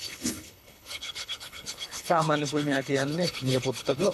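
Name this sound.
file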